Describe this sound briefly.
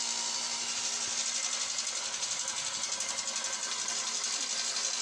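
Bench grinder motor running steadily with a toolbit being ground against its wheel.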